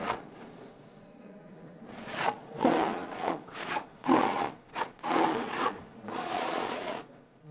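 A hand tool scraping over a freshly plastered wall in repeated strokes, about eight of them, each a fraction of a second to about a second long, with a pause before the strokes resume.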